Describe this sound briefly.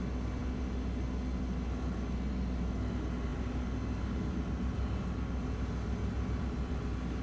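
Kubota L3302 tractor's three-cylinder diesel engine running steadily under load, driving a rear rotary cutter through tall overgrown grass and brush.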